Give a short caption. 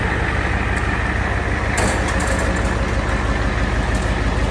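A 1970s Ford F-250 truck's engine idling.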